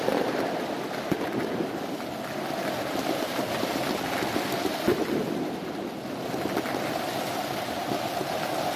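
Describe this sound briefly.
Fireworks and flares crackling densely over the steady noise of a large stadium crowd, with a few sharper bangs standing out.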